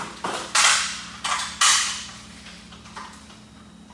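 A handful of sharp knocks in the first two seconds, the loudest near the end of that run, over a steady low hum.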